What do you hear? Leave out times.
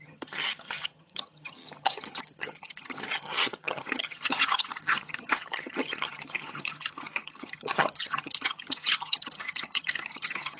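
Close-up wet mouth sounds of eating Shine Muscat grape jelly from its plastic pouch: sucking and chewing, full of small wet clicks, with two brief pauses.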